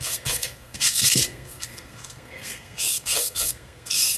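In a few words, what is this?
glue brush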